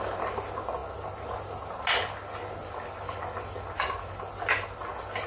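Metal ladle clinking against a ceramic bowl and a stainless steel pot as hot broth is ladled and the mix stirred: one sharp clink about two seconds in and two lighter ones near the end. Faint bubbling of boiling broth sits underneath.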